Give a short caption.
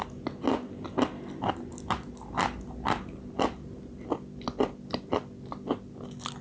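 Close-up crunching and chewing of a hard white confection.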